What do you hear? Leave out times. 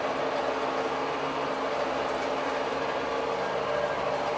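Kubota 75 hp tractor's diesel engine running steadily at an even pitch, heard from inside the cab.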